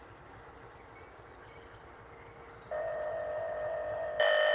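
Air horn of an approaching CSX diesel freight locomotive: a long steady blast of several tones together, starting about three seconds in and growing louder for its last half second. Before it, the locomotive and train run steadily.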